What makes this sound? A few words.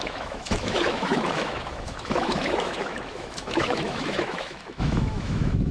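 paddle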